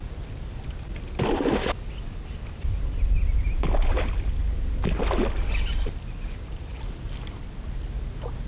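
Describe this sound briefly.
Water splashing around a fishing kayak.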